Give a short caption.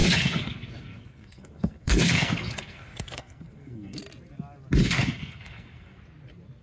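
Three rifle shots on a range, each a sharp loud report that trails off into a short echo.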